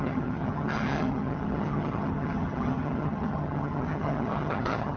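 Steady low mechanical hum of commercial kitchen machinery, with a few brief knocks or clatters, one about half a second in and two more near the end.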